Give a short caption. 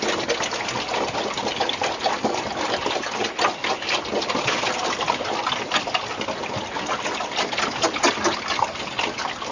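A group of pigs slurping and chomping wet feed at a trough: a dense, continuous run of wet smacking and clicking.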